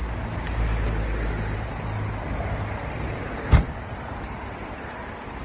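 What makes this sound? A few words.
car tailgate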